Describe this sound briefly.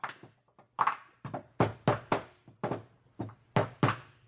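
Hammer blows on a homemade metal crimping die, crimping a lug onto a heavy battery cable.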